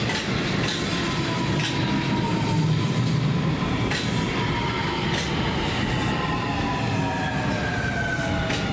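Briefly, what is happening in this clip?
Osaka Metro 30000A series electric train running, its traction-motor whine falling steadily in pitch as the train slows, with wheel clicks over the rail joints.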